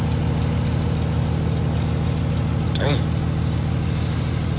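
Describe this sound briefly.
Semi-truck diesel engine idling steadily, heard from the cab.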